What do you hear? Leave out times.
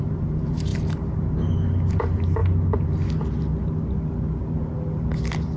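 Steady low electrical or fan-like hum of a small room.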